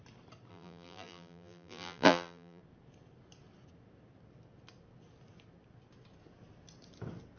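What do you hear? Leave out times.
Scattered short taps and rustles of a tin can and a cardboard box being handled on a glass tabletop, quiet in between.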